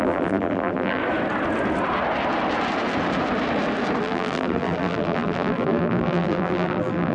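Swiss Air Force F/A-18 Hornet's twin jet engines at high power during a display pass, a loud continuous jet roar with a faint whine that falls in pitch as the jet goes by.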